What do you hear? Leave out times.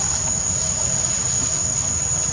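Insects buzzing in the forest with one unbroken, steady high-pitched tone.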